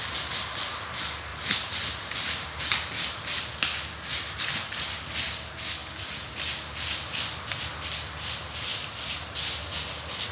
Shy deer is approaching the microphone, but then alerted, mostly very quiet recording BUT 0db peak at 25 - 40sec - BE AWARE
Overnightrecording with Zoom F4 - diy SASS with 2 PUI5024 omni condenser mics
Mecklenburg-Vorpommern, Deutschland, 21 June 2021